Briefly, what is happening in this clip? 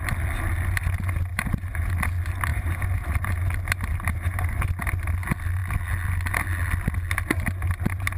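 Mountain bike riding fast over a rough forest trail, heard through a camera clamped to the seatpost: a constant low rumble of wind and frame vibration with frequent clicks and knocks as the bike rattles over bumps.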